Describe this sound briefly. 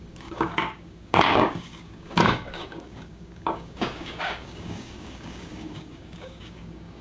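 Irregular sharp metallic clicks and clinks of a screwdriver working the screws out of a speaker's back panel.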